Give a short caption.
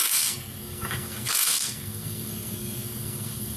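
Metal-on-metal tool work on a car's suspension: clusters of sharp clicks and taps.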